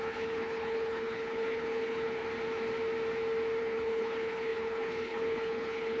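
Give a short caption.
Loud, steady machine hum with one strong steady tone and a few fainter ones over it, unchanging throughout: equipment running in the electrical room around the breaker panel.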